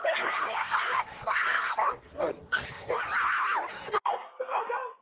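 A person screaming while fleeing a dog, with the dog barking. The sound cuts off abruptly about four seconds in, and a different voice follows.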